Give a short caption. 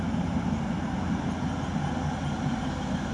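Diesel engine of heavy construction machinery running steadily.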